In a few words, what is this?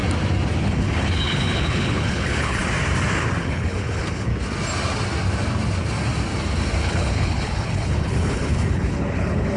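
train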